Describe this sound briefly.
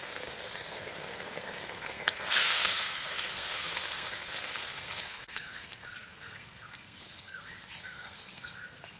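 Soup bubbling and sizzling in a steel wok over a wood fire as fresh leaves are stirred in with a ladle.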